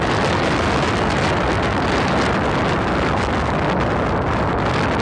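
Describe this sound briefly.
Wind blowing across the microphone: a loud, steady rush of noise with a heavy low rumble.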